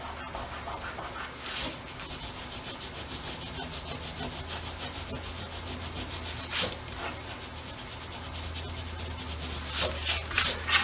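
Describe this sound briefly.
Paper and card being rubbed and handled by hand, with scattered short scrapes and taps.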